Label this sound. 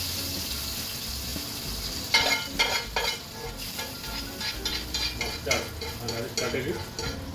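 sizzling oil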